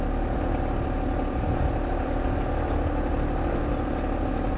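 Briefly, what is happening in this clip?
John Deere 1025R compact tractor's three-cylinder diesel engine running steadily at low speed.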